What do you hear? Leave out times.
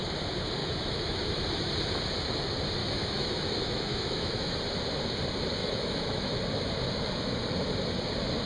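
Muddy floodwater of a flash flood rushing steadily down a normally dry rambla (stream bed) and pouring over a broken, undercut concrete road ford.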